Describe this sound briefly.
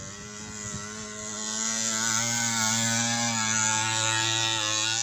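Small 50cc motorcycle engine running under load as the bike rides through a muddy field. It grows louder as the bike nears, holds a steady pitch with slight dips.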